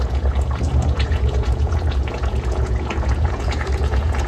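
Mutton curry boiling in the pot, with thick gravy bubbling and popping in many quick small blips over a steady low hum.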